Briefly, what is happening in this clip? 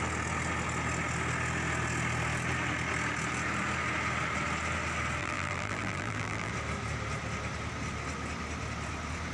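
Diesel tractor engine running steadily under load as it hauls a trolley heaped with sand through deep mud, with a heavy truck's diesel engine running close by.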